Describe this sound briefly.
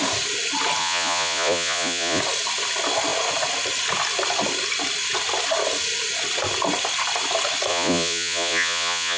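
Kitchen tap running hard into a stainless steel sink, splashing over lemongrass stalks being rubbed clean by hand.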